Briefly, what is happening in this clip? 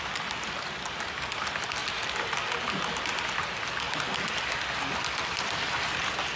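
Model railroad freight train rolling past close by on its track: a steady rattling rush of wheels on rail, dotted with many small clicks, growing and easing as the cars go by.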